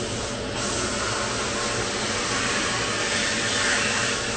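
Dry media blast cabinet's air gun hissing steadily as compressed air drives abrasive against an aluminium motorcycle cylinder head, stripping corrosion. The high hiss briefly drops out about half a second in.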